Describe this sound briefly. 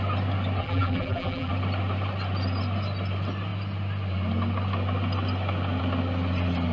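Heavy diesel earthmoving machinery running steadily, with the engine pitch wavering as the load changes.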